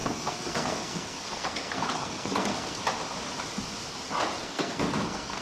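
Mechanical noise: a steady hiss with irregular clanks and knocks, about seven of them spread through, fading only after the end.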